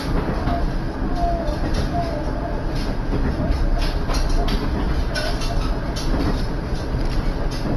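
Inside a diesel railcar on the move: steady low rumble of the engine and wheels on the rails, with irregular clicks and rattles and a few faint short squeaks.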